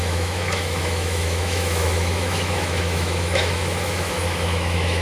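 A large diesel engine running steadily, a low, even drone with a brief dip about four seconds in.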